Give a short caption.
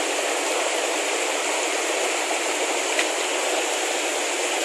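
Steady rush of flowing stream water.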